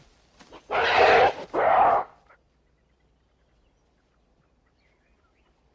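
Gorilla calls: two loud, rough bursts a little over half a second in, each about half a second long.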